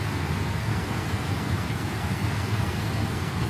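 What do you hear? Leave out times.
Fast-flowing flash floodwater rushing, a steady heavy noise weighted to the low end.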